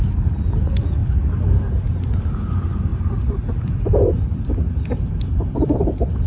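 Chickens clucking in short runs, once about four seconds in and again near the end, over a low steady rumble.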